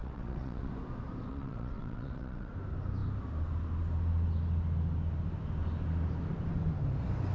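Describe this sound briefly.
Street traffic.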